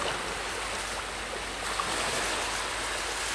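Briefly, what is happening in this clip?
Wind and sea noise on a small open fishing boat: wind rushing over the microphone and water washing around the hull.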